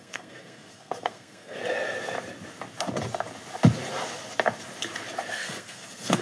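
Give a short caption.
Someone moving about a small room: rustling and handling of a chair.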